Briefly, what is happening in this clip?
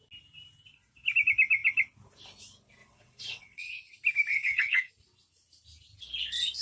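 Yellow-vented bulbul (trucukan) singing in full voice.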